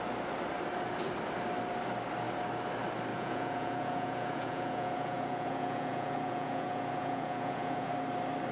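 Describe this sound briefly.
Blanchard 26HD-48 vertical spindle rotary surface grinder running with its grinding spindle and rotary chuck table turning.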